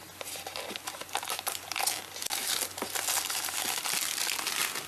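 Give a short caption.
Cellophane wrapping and a cardboard toy box being handled and opened: on-and-off crinkling and tearing of plastic film, with paper rustling.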